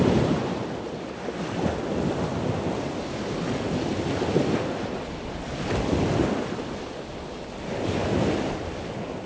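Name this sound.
ocean waves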